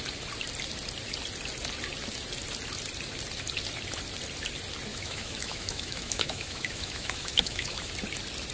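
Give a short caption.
Rain falling on a lake's surface.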